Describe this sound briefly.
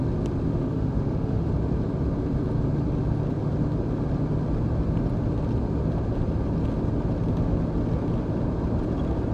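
Car engine and tyre noise heard from inside the cabin.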